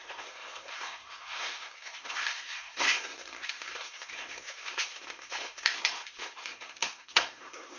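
Inflated latex modelling balloon being twisted and worked by hand: rubbing and squeaking of the stretched rubber, with repeated sharp creaks as the twists lock, the loudest about two and a half seconds in and a cluster near the end.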